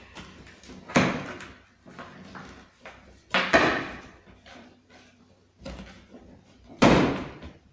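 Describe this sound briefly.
Cardboard box being opened and unpacked: flaps and packing rustle and scrape, with about five loud knocks and thumps of cardboard and contents being handled on a wooden bench.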